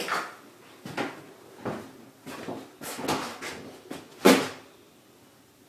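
Irregular knocks and scuffs of footsteps on a bare hard floor, with a louder sharp knock about four seconds in, in a small empty room.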